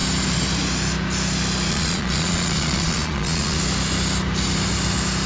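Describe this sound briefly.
Aerosol spray can of nitrocellulose lacquer hissing as a light mist coat is sprayed onto a bare wooden guitar body.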